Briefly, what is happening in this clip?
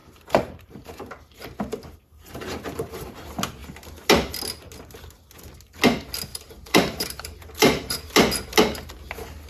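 A socket wrench being worked on the 13 mm nut at the starter solenoid: irregular sharp metal clinks and knocks.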